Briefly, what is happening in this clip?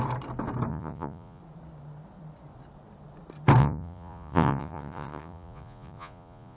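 Hard plastic housing of a copper-wound coil from a CRT monitor being pried and broken apart by hand.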